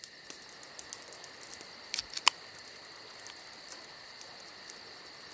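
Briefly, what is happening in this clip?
Crickets chirring steadily, with sharp clicks.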